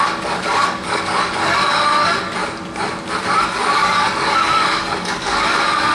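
Small tracked robot driving along a hard floor: a steady mechanical whirr of its electric drive motors and tracks, with a whine that wavers slightly in pitch.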